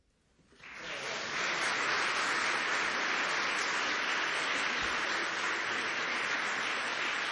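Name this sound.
audience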